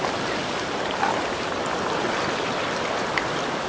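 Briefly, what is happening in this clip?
Ocean waves: a steady wash of water lapping and sloshing, with small splashes here and there.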